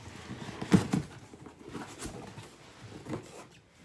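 A cardboard shipping box being handled and opened by hand: a few irregular knocks and scrapes, the loudest about a second in.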